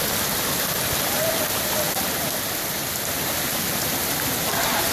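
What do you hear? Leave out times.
Steady rain falling, with floodwater running over the road.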